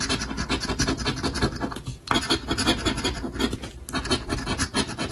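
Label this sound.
scratch-off ticket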